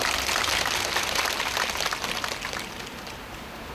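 An open-air crowd applauding, the scattered clapping dying away over about three seconds.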